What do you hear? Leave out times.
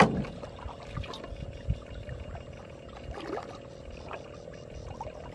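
Water sloshing and trickling around a person wading waist-deep in muddy water while handling a plastic bottle and a metal pot.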